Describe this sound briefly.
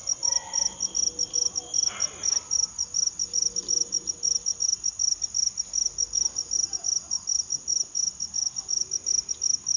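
Crickets chirping in a steady, fast-pulsing high chorus.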